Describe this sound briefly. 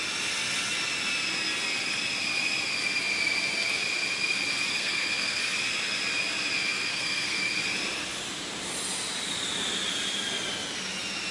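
Large diesel generator set running steadily, a loud mechanical drone with a high-pitched whine on top that shifts in pitch a few times.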